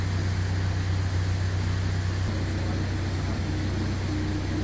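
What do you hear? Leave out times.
Narrowboat's diesel engine running steadily at low revs in the lock, a low hum.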